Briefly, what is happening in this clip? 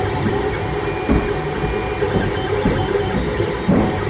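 FDM 3D printer running mid-print: its stepper motors hum and whine in steady tones as the print head moves over the part, with a few short knocks.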